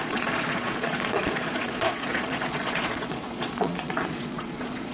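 Thick mutton-roast gravy sizzling and bubbling in a pan on high heat with the lid off, while a plastic spatula moves through it. There are a few knocks of the spatula against the pan, the sharpest about two seconds in.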